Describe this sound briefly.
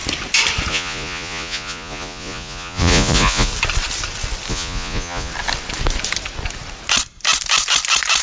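Electric airsoft rifle, an XM177E1 replica, firing rapid full-auto bursts of BBs.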